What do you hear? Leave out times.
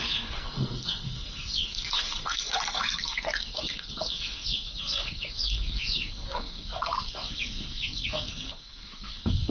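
Birds calling in many short, quick chirps over a steady high-pitched drone.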